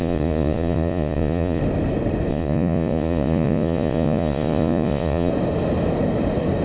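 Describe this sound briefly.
Steady wind rush over an RVJET flying wing's onboard camera in flight, with faint steady tones from its DJI E600 electric motor and propeller beneath.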